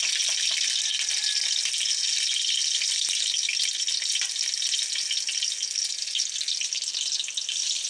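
Garlic frying in hot oil in a wok, a steady spattering sizzle, with a couple of sharp clicks and stirring near the end.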